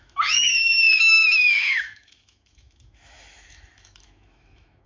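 A child's high-pitched shriek, rising sharply and then held for about a second and a half before it stops.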